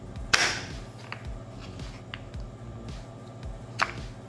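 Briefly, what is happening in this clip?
Kitchen knife cutting frozen strawberries and knocking against a wooden cutting board.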